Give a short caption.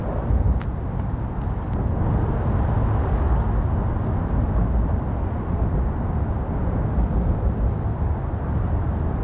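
Steady low rumble of road traffic on the bridges overhead.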